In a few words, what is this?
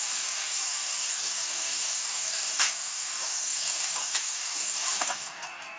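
running water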